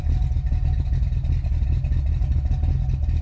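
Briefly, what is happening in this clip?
A 1989 Mustang GT's 331 cubic inch stroker small-block Ford V8 idling steadily and loudly on a cold engine, heard from the rear of the car near the exhaust, with a deep, even rumble.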